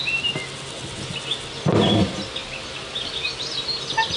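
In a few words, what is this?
thread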